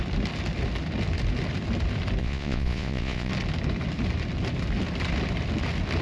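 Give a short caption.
Heavy rain falling steadily on a car's windshield and roof, heard from inside the moving car as a dense, even hiss of countless drops.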